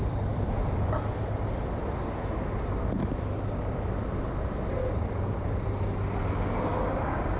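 Steady city street traffic noise, a low rumble of passing vehicles, with a single sharp click about three seconds in.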